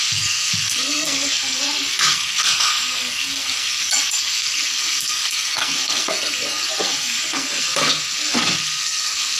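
Mutton frying in hot oil in an aluminium pressure cooker, a steady sizzle. Several sharp metal clinks and scrapes come from a ladle stirring in the pot.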